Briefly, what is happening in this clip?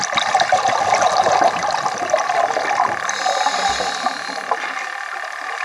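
Muffled underwater ambience heard through a submerged camera: a steady crackling hiss of water and bubbles that swells and fades, with a few short, brighter hisses.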